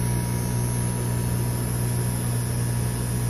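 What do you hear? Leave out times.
Household ozone generator running with a steady electric hum, its air pump driving ozone through a tube into water.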